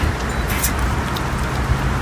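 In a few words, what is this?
handling noise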